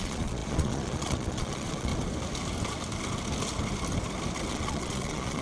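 Steady vehicle engine running with heavy wind rumble on the microphone while moving at speed.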